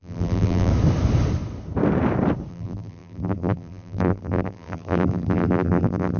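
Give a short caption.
Wind buffeting the microphone: an uneven rushing noise that swells and drops in gusts.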